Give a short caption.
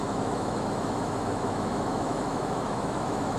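Heavy diesel truck engines running steadily.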